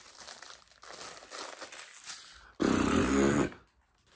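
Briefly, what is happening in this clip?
Crinkling and rustling of a Blu-ray's cardboard slipcover and plastic case as they are handled and opened.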